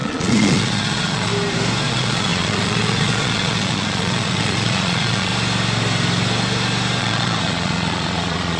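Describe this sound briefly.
Countax ride-on mower engine being started.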